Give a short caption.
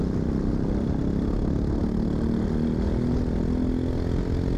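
Racing kart engine running hard through a practice lap.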